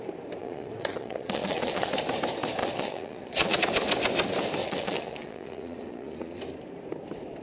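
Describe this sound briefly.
Machine-gun fire: long bursts of rapid automatic fire, one after another with short breaks between. Some bursts are close and loud, and quieter firing runs on between them.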